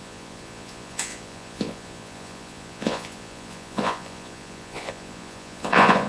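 Short taps and paper rustles of hands handling small paper embellishments and pressing them onto a cardstock scrapbook page, about six separate handling sounds, the loudest near the end.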